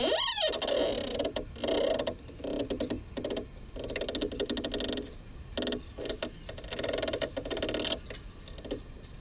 contact mic on plastic box
the city, the country & me: july 9, 2011
Workum, The Netherlands, 9 July 2011, 13:32